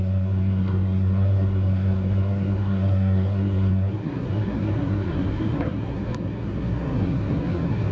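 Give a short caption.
Diesel engines of a Caterpillar crawler bulldozer and a Hyundai crawler excavator running under load as they push and dig earth.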